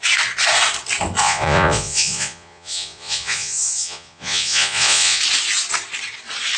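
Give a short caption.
Clear protective plastic film being peeled off a front-load washing machine's glass door, crinkling and tearing in separate short bursts.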